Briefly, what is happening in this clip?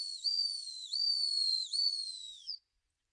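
Handler's dog whistle.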